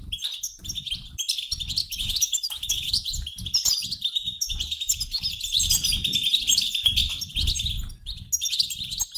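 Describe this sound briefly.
European goldfinches of a mixed flock, males and females, twittering together in a dense run of high chirps and trills, like a flock in flight.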